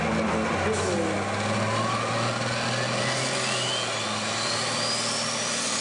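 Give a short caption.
Modified Sisu SR340 pulling truck's diesel engine running hard under load as it pulls the sled.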